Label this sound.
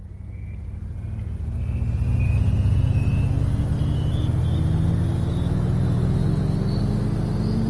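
vehicle engine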